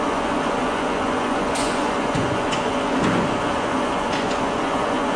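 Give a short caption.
1948 Warner & Swasey No. 5 ram-type turret lathe running with a steady gear and motor hum.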